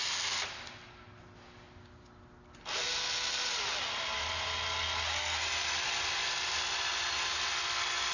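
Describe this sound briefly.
Cordless electric caulking gun's motor whirring steadily as it drives the plunger, pushing out a bead of urethane windshield adhesive.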